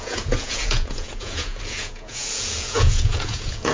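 Cardboard shipping case of sealed trading-card hobby boxes being handled: cardboard rubbing and scraping as a box slides out, with several dull knocks, the loudest about three seconds in.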